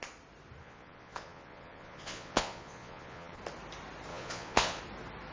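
Footsteps on a hard floor as a person walks slowly: sharp, short taps about once a second, over faint room hiss.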